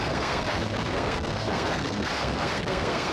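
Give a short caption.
Eurocopter AS332 Super Puma twin-turbine helicopter lifting off close by: loud, steady turbine and main-rotor noise, with the rotor downwash buffeting the microphone.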